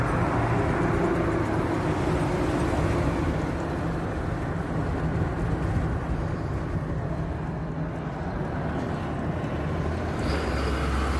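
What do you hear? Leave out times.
Steady road and wind noise of a car driving at highway speed, heard from inside the cabin.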